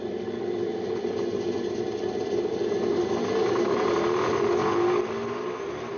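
Homemade belt sander running, its motor spinning the drum through a V-belt and pulleys with a steady whirring hum that grows slightly louder. The sound drops abruptly about four and a half seconds in and then fades.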